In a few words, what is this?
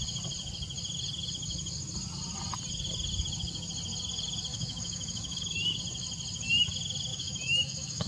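cuckoo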